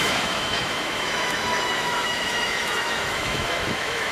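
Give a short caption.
Steady running noise of parked fire engines, their diesel engines and pumps going: a rumbling hum with thin, steady high whining tones over it.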